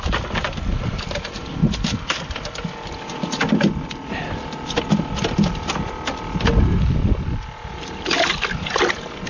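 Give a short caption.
A cast net being hauled in and dumped onto the deck of a small fibreglass skiff: irregular knocks and clatters as the lead weights and net hit the deck, with low rumbling handling noise.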